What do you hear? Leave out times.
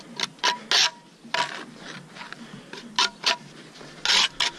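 Irregular series of short, harsh scraping strokes, over a dozen in all, of a tool working against gritty masonry material.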